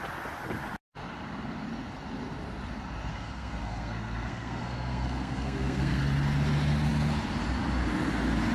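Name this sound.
car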